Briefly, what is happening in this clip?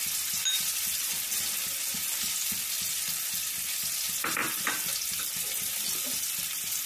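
Ground raw banana peel paste sizzling in hot oil in a wok, a steady frying hiss.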